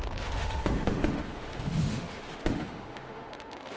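Fireworks bursting and crackling, with a few sharper bangs about a second in and near three seconds, dying away towards the end.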